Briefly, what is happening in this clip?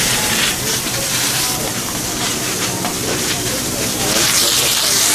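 Water spraying from a hose onto a hard surface.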